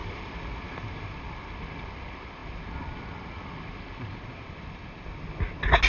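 Rushing whitewater of a river rapid around a raft, a steady noisy wash, with a brief loud burst of noise about five and a half seconds in.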